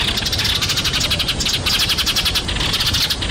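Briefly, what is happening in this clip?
A flock of sparrows chirping rapidly and without pause, many short overlapping chirps at once: the flock-calling chatter used as a lure call for sparrows.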